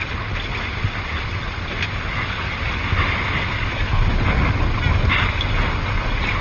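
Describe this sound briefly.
Wind buffeting the microphone and water rushing along a small sailing dinghy's hull, with occasional light clicks.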